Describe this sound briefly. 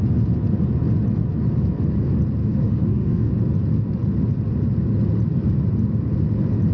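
Steady low roar of engine and airflow inside the cabin of a Boeing 737-800 climbing out after takeoff with its flaps still extended, with a faint steady whine over it.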